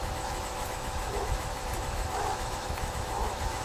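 Steady low room hum and hiss, with a few faint, soft sounds as a small machine-made cigar is drawn on at the lips.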